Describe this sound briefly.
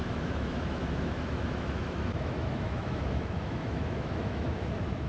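Helibras AS350 B3 Esquilo helicopter in flight, heard from inside the cockpit: the steady drone of its turboshaft engine and main rotor, with a deep rumble underneath.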